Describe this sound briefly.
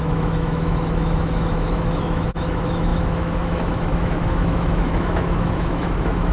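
Car engine and road noise heard from inside the cabin, a steady drone that sags slightly.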